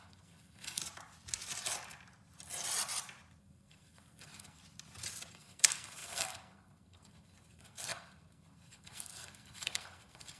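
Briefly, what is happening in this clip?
A corgi chewing and tearing at a sheet of cardboard.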